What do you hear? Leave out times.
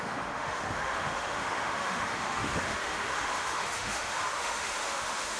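Steady wind rushing over the microphone, with a distant off-road 4x4 engine running underneath it as the vehicle crawls through mud.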